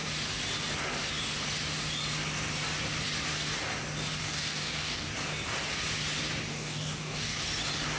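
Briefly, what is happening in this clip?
Steady machine noise of an automated piadina stacking line: delta pick-and-place robots and conveyor belts running, heard as a strong hiss with a steady low hum underneath.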